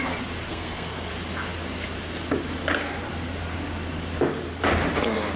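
A steady low hum, with a few light knocks about halfway through and near the end, and faint voices in the background.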